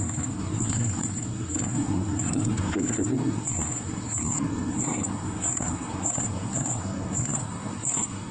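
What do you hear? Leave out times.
Dark-eyed junco nestlings begging.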